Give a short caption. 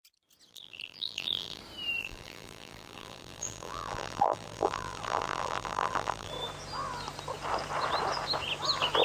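Outdoor animal chirping.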